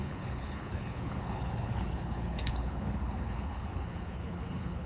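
Steady low rumble of distant road traffic, with two faint clicks about two seconds in.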